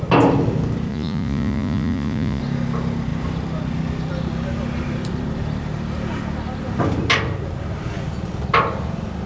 岐頭碼頭, Baisha Township - In the dock
In the dock
Zoom H2n MS+XY
Penghu County, Baisha Township, 22 October 2014, 10:26